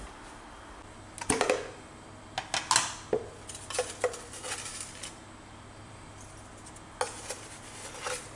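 Irregular clinks and knocks of kitchenware: a wooden spoon and a glass jug tapping against each other and a ceramic bowl as a powder is scooped and stirred. The taps are busiest in the first half, with a few more further on.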